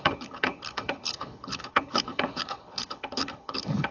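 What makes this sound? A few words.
ratchet wrench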